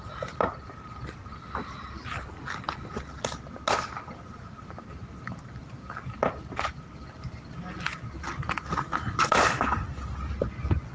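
Cricket net batting practice: sharp knocks of leather ball on willow bat and of balls landing, scattered through. The loudest, about nine seconds in, is a bat stroke that rings on briefly.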